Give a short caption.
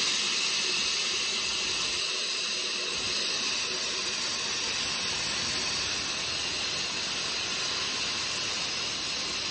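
Steam hissing steadily from a BR Standard Class 4 2-6-4 tank locomotive standing at rest.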